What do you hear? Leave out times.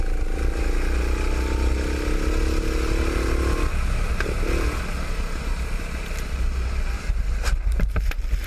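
Go-kart engine running hard, its pitch climbing in long rises and falling away several times as the driver lifts off for corners, with a constant low rumble underneath.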